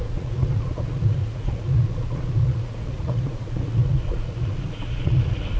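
Low rumble on a kayak-mounted action camera's microphone, swelling and fading about one and a half times a second, with a few faint knocks.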